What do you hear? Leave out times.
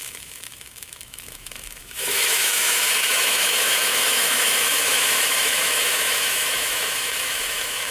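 Rice frying in a hot pot, stirred and scraped with a spatula.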